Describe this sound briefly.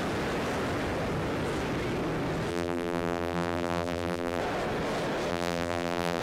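Many Space Shuttle launch soundtracks layered at once: the noise of the rocket engines and solid rocket boosters at ignition and liftoff merges into one steady, loud wall of rocket noise.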